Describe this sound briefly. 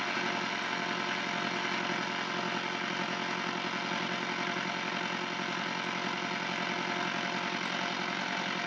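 Yugdon tube radiogram's loudspeaker giving out steady static hiss with a few steady tones and hum as its tuning knob is turned, with no station coming in clearly. It is louder.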